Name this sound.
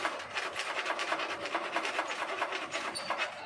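scraping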